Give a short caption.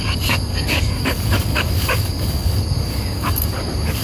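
Two golden retrievers, a puppy and an older dog, play-fighting on grass. Their mouthing and scuffling make scattered short clicks and rustles.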